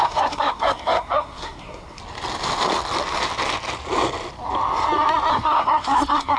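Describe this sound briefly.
Backyard hens singing: three long bouts of a rapid, stuttering run of clucking notes.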